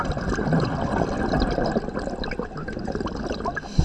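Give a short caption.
Scuba diver breathing through a regulator underwater: a hiss on each inhale and a long bubbling rush of exhaust bubbles on each exhale, about four breaths.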